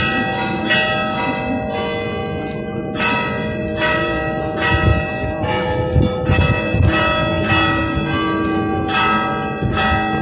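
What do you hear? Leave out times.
Church bells ringing for a religious procession: several bells of different pitch are struck in a quick, uneven pattern, each stroke ringing on into the next.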